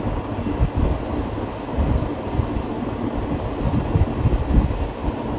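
Changhong split air conditioner's indoor unit beeping as its universal control module takes commands from a Gree-code remote app: one long high beep of about a second, then three short ones. A steady low hum runs underneath.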